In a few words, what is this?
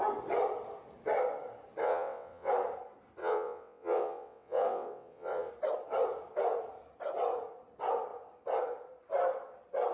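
dog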